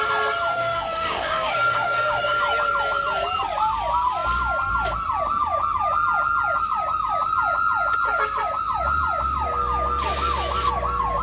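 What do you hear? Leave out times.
Fire and rescue vehicle sirens sounding continuously, several at once: slow rising-and-falling wails overlap fast repeating yelp sweeps.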